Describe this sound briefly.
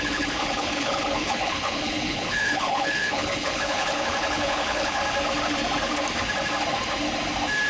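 Prusa MK4 3D printer printing at high speed with input shaping: its stepper motors whine and buzz in quickly changing pitches as the print head darts about.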